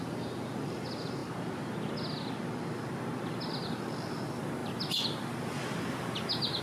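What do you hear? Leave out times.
Small songbirds chirping.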